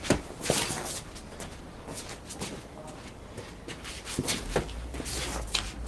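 Footwork scuffing and shuffling on stone paving, with swishes of a short polypropylene bat being swung through a striking drill: a string of short, sharp sounds a second or so apart, with a longer one about half a second in.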